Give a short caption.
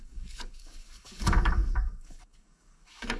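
Irregular metal clinks, knocks and rubbing as a mini lathe's three-jaw chuck and its steel jaws are handled and turned by hand, with a few louder knocks against the bench.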